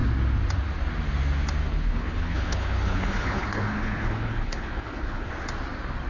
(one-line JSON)
{"title": "cologne, aachenerstrasse - moltkestrasse - ampelanlage", "date": "2008-09-05 16:32:00", "description": "nachmittags an ampelanlage - stereophones klicken im strassenverkehr\nsoundmap nrw - social ambiences - sound in public spaces - in & outdoor nearfield recordings", "latitude": "50.94", "longitude": "6.93", "altitude": "53", "timezone": "Europe/Berlin"}